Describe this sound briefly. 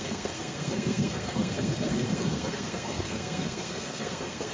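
Steady rain hissing.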